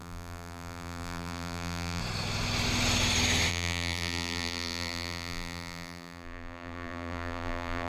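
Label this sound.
engine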